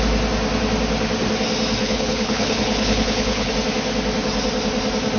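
Yamaha Aerox 155 scooter's single-cylinder engine idling steadily.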